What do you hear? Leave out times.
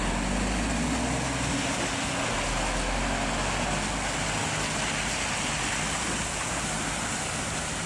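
Road traffic on a wet street: vehicles passing with tyres hissing on wet asphalt.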